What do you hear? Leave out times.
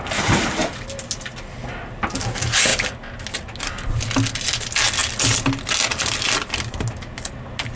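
Trading-card pack wrappers crinkling and tearing open, with cards being handled and shuffled, in an irregular run of quick crackles and clicks.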